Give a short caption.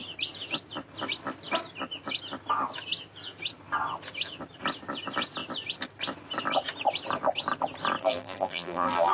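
Chicks peeping rapidly and continuously in short, high notes.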